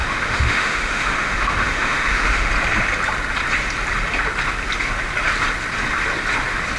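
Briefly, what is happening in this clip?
Sea water sloshing and gurgling steadily around a kayak being paddled.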